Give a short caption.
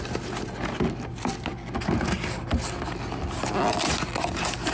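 A cardboard trading-card box being torn open by hand.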